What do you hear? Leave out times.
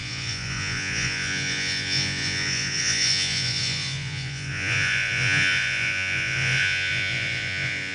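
1995 Ski-Doo Summit 670 snowmobile's two-stroke twin engine running hard at speed under a loud rushing hiss.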